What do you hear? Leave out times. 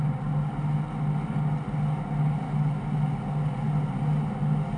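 Motorboat engine running, with water rushing along the hull.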